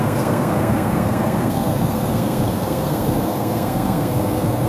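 Steady cabin noise of a Boeing 767-400ER airliner at cruise: the even, low rush of airflow and engines heard from a business-class seat.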